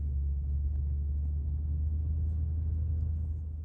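Steady low rumble of road and engine noise inside a moving car's cabin while driving along a highway.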